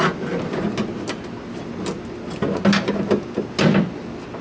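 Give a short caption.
Power-window regulator and motor assembly being worked out of a truck door's inner panel openings: irregular knocks, clicks and rattles of the assembly bumping against the door's sheet metal, with a few sharper knocks along the way.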